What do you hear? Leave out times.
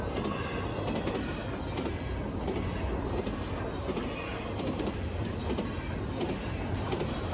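Double-stack container train of intermodal well cars rolling past.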